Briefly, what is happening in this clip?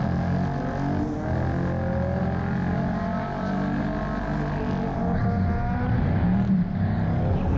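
Engines of drift cars in a tandem slide, revving hard.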